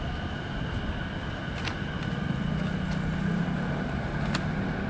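Steady city-street rumble of traffic and crowd. About halfway through, a deeper rumble swells: a train running on the elevated railway viaduct alongside. A few faint clicks sound over it.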